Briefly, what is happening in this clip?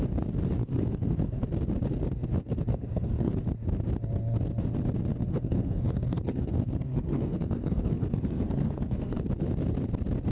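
1997 Mazda Miata's 1.8-litre four-cylinder engine pulling hard on track, heard from inside the open-top cabin under heavy wind rush.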